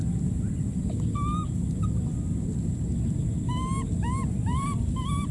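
Baby macaques calling with short, high squeaks: one about a second in, then four quick rising squeaks in a row near the end, over a steady low rumble.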